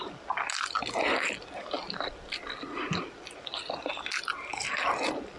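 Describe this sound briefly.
A person chewing a mouthful of rice and sweet cured pork tocino.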